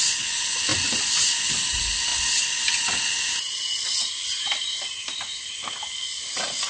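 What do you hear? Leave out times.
Steady high buzzing of forest insects.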